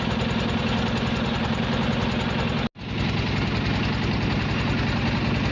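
Boat engine running steadily with an even, fast chugging beat, with a brief dropout about three seconds in.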